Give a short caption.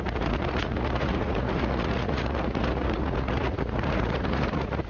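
Wind buffeting the microphone of a moving vehicle, with road noise underneath: a loud, steady rush broken by constant irregular flutters.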